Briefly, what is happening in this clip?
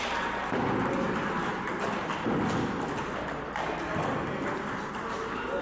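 Table tennis balls clicking off bats and the table in a rally, a handful of sharp knocks at irregular intervals.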